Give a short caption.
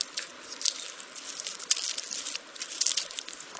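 Garlic bulb being broken apart and its cloves peeled by hand.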